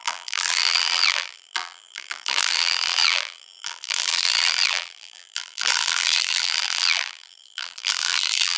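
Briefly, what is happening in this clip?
Cordless power driver spinning out bolts from a transmission case cover, one bolt after another.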